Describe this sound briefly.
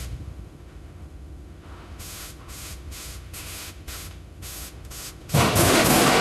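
Aerosol spray paint can sprayed in many short hissing bursts.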